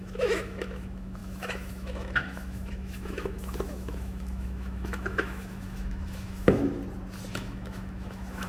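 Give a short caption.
A plastic hard hat and its suspension harness being handled on a table as a fabric neck shade is fitted: irregular knocks, clicks and rustles.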